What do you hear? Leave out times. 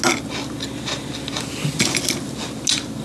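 Crispy rolled egg-roll wafers crunching as they are bitten and chewed: a string of sharp snaps and short crackles.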